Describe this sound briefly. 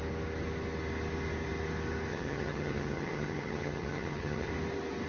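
Wakesurf boat's engine running steadily under way, with the rush of its churning wake.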